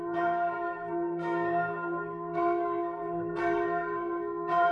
essen, old catholic church, bells
and the next one.
those bells are not iron, which is rare to find in Germany.
Projekt - Klangpromenade Essen - topographic field recordings and social ambiences